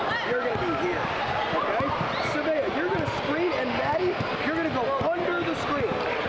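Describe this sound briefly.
Basketball gym ambience: many overlapping voices and basketballs bouncing on the hardwood court.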